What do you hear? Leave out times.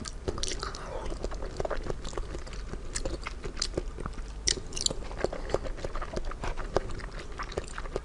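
Close-up chewing and biting of fish-shaped jelly candies, with many short clicks throughout.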